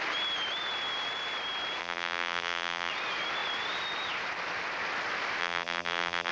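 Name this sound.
audience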